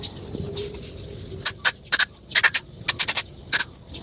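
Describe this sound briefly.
Aerosol carburetor and throttle body cleaner sprayed through its straw into a throttle body in many quick squirts.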